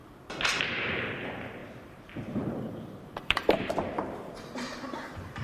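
Pool balls clicking: several sharp clicks a little over halfway through as the cue strikes the cue ball and balls knock together, with a few softer knocks after. About half a second in there is a brief rushing hiss that fades away.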